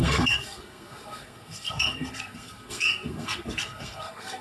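Dry-erase marker squeaking on a whiteboard in short, separate strokes as words are written.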